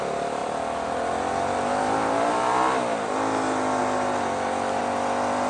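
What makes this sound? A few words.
motorcycle engine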